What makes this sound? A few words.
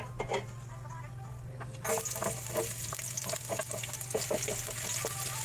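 frying pan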